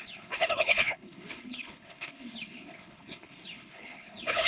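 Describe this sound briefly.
Goat kids bleating.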